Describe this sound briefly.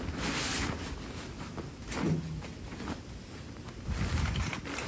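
Handling of a OneTigris folding camp cot being pulled from its carry bag on a wooden picnic table: fabric rustling and sliding.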